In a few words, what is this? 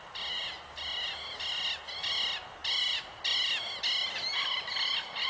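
animal calls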